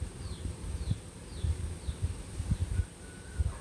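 Dried snakeskin gourami shallow-frying in a little hot oil in a pan, sizzling and bubbling, the fish fried golden and nearly done. Under it runs an uneven low rumble that surges irregularly.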